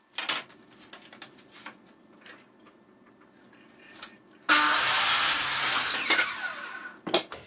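A 1x6 pine board is set on a sliding miter saw with a few light knocks. About halfway through, the saw starts suddenly and crosscuts the board, then its blade winds down with a falling whine. A sharp knock comes near the end.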